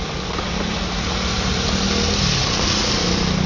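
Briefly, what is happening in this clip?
Traffic driving through a flooded road.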